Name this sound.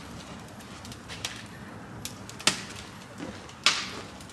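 fire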